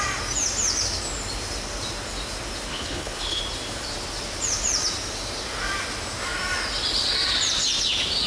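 Small songbirds singing outdoors: groups of short, high, falling chirps near the start and around four and a half seconds in, then a denser, louder burst around seven and a half seconds in, over a steady background hiss.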